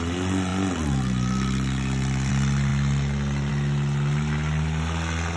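Monster truck engine revving: it climbs in pitch, drops back sharply about half a second in, then runs steady and loud, edging up again near the end.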